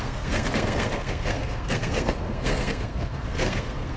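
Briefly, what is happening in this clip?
Wind buffeting the microphone of a camera on a moving bicycle: a loud, steady low rumble broken by frequent sharp knocks and rattles from bumps in the road.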